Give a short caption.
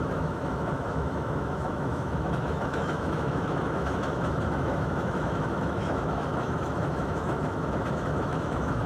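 R62A subway car running at speed on an elevated line, heard from inside the car: a steady rumble of wheels on rails and running gear.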